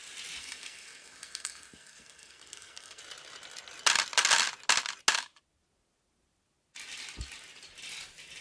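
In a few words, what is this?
marble run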